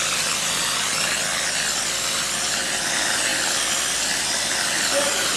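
Steady hiss of a RimSpray GFRC Mini spray gun blowing a continuous spray of glass-fibre reinforced concrete into a mould.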